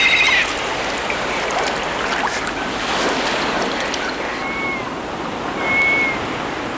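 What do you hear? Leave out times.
Rainforest ambience.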